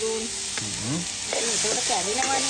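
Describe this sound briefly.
Chopped onions, garlic and green chillies sizzling in hot oil in a metal wok, stirred with a spatula that scrapes against the pan, with a few sharp clicks of the spatula on the metal.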